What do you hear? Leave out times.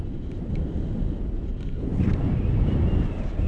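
Airflow buffeting the camera microphone during a paragliding flight: a loud low rumble that swells and eases in gusts throughout.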